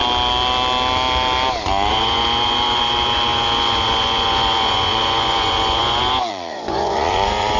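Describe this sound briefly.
Stihl 070 two-stroke chainsaw cutting into a red teak log.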